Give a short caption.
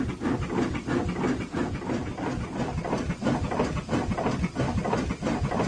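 Ward three-cylinder radial triple-expansion steam engine running steadily, a rapid even beat under a constant hiss of steam.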